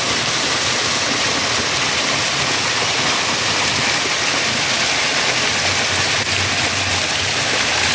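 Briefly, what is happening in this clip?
Small waterfall: water cascading and splashing down a rock face in a steady, even rush.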